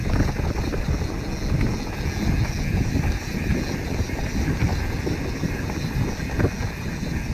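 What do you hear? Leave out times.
Wind buffeting the microphone over the low rumble of a mountain bike riding fast downhill on a dirt singletrack: tyres rolling over packed dirt and dry leaves, with frequent knocks and rattles as the bike hits bumps.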